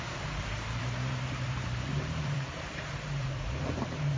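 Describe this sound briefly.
2004 Jeep Wrangler Rubicon's 4.0-litre inline-six running at low revs, its pitch swelling and dipping as the throttle is fed on and off while crawling over rock ledges. Rushing creek water runs underneath it.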